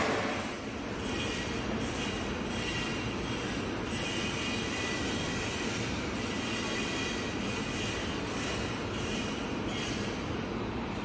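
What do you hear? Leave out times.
Industrial 200–500 L mixer unit with its water chiller running: a steady, loud machine noise with a high whine that fades in and out several times.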